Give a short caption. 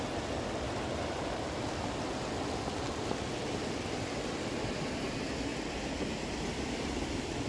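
Fast-flowing mountain creek rushing over rocks: a steady, even roar of water that does not let up.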